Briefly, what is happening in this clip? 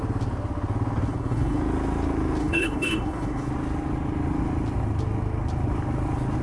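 Motorcycle engine running steadily while being ridden.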